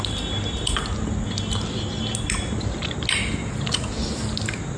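A person chewing a mouthful of fish curry and rice, with a few sharp clicks about a second in, at two and a half seconds and just past three seconds, over a low steady hum.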